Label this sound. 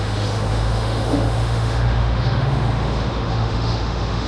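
birds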